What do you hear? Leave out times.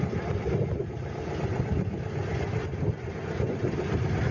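Ford F-150's six-cylinder engine idling steadily.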